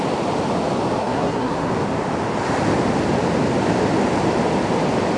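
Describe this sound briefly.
Steady rush of rough sea and strong wind: waves and spray breaking, with wind buffeting the microphone.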